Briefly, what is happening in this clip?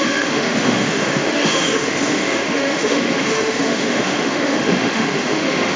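Coal hopper wagons of a freight train rolling past close by: a steady, loud rumble and clatter of steel wheels on rail, with faint squealing from the wheels.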